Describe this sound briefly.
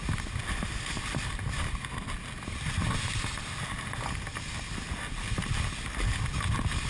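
Touring skis sliding down a snow slope, with wind buffeting the microphone in uneven low gusts.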